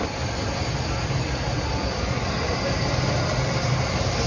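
Steady low rumble under an even noisy hiss, with faint voices in the background.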